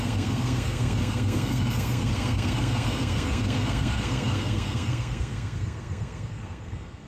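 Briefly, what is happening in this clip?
Electric commuter trains passing at speed.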